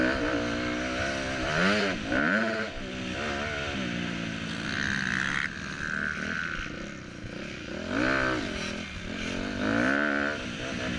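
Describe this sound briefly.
Motocross bike engine revving hard and easing off over and over, its pitch sweeping up and falling back many times as the rider works the throttle and gears around the track.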